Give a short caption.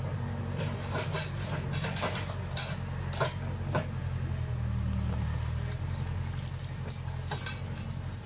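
Backhoe loader's diesel engine running steadily under load while its arm and bucket work through brush, with frequent sharp clanks and cracks scattered throughout.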